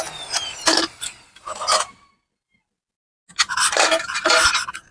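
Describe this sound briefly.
Electric drill boring holes through aluminium box tubing in three short bursts, each trailing off. Between the bursts come sharp clicks and snaps from a hand pop-rivet gun setting rivets and from metal parts being handled.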